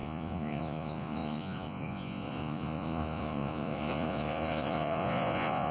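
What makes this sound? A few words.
jeep engine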